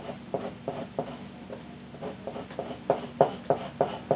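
4B graphite pencil drawing short, quick strokes on paper to put in hair strands. The strokes come about three a second and grow more distinct in the second half.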